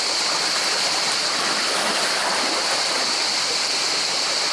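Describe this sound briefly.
Sea waves washing against rocks.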